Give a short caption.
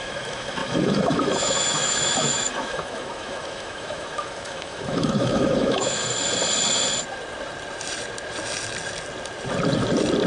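A scuba diver breathing through a regulator underwater.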